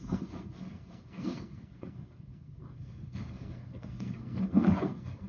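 Soft rustling and rubbing of a fabric duffel bag and its side pocket being handled, with a few light knocks, over a faint steady low hum.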